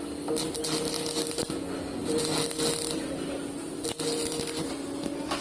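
Stick (arc) welding on a steel pipe assembly: the electrode arc crackling in uneven bursts that flare up and die down, over a steady hum.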